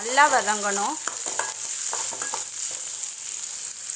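Chopped onion, curry leaves and chillies frying in oil with a steady sizzle, while a metal spoon stirs them around a metal kadai with short scrapes and clicks against the pan.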